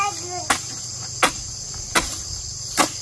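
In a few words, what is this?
chopping tool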